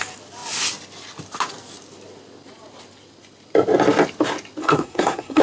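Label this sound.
plastic container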